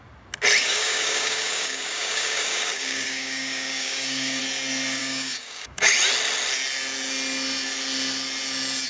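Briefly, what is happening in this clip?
DeWalt DCG414 cordless angle grinder running loud and steady in three long runs.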